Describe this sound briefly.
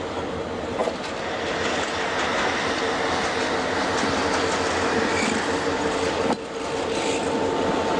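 A CN diesel road-switcher locomotive and its slug (booster unit) rolling slowly past close by: the diesel engine runs with a steady whine and the wheels roll over the rails, growing louder as the units come alongside.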